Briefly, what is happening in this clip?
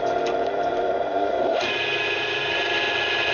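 Milling machine spindle running with a twist drill cutting into a metal block: a steady mechanical whine over the noise of the cut.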